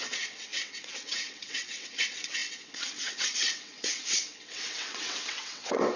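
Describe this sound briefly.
Hands sliding and turning a block of timber on a wooden board, with rubbing and scraping.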